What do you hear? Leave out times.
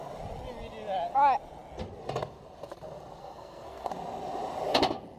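Skateboard wheels rolling over concrete and skatepark ramps, with repeated sharp clacks of the board popping and landing.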